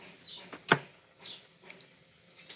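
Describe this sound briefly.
Scattered taps, clinks and scrapes in a stainless steel mixing bowl as two eggs are added from a metal cup. There are a few sharper knocks.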